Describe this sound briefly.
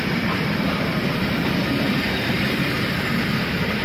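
Passenger carriages of a steam-hauled train rolling past close by: a steady rumble of wheels on rail.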